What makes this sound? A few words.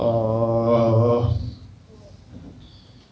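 man chanting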